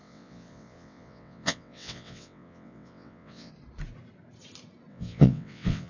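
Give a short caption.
Plastic speaker mounting ring being handled and set down.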